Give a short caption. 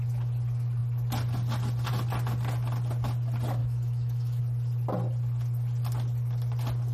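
A loud, steady low hum runs under everything.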